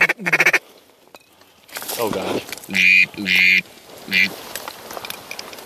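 Hand-blown waterfowl calls, loud and close: two sharp calls at the start, then after a short gap a gliding note and a run of three more short calls, calling to birds working the decoys.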